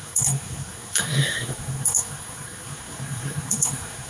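Computer mouse clicking faintly: three quick double clicks spread through the few seconds, over a low steady hum.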